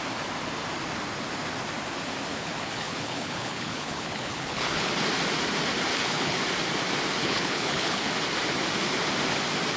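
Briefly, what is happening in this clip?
Steady rush of white water from a rocky rainforest stream pouring over boulders and a waterfall.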